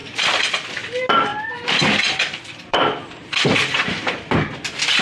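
Hand demolition of a plastered masonry wall: about eight hard blows, often in pairs, each followed by crumbling and falling chunks of masonry.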